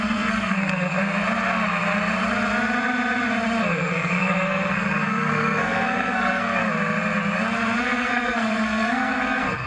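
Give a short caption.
FPV drone's electric motors and propellers buzzing loudly, the pitch rising and falling continually with the throttle.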